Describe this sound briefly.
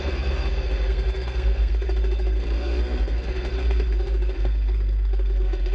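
Aprilia RS 125's single-cylinder two-stroke engine running as the bike rolls slowly.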